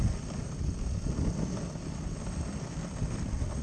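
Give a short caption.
Dog sled gliding over packed snow behind a running husky team: a steady low rumble and hiss from the runners, with wind buffeting the microphone.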